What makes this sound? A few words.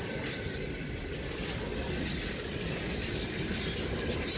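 freight train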